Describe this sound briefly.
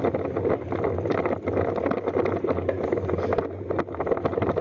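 Motorcycle engine running steadily at low speed as the bike rolls slowly along.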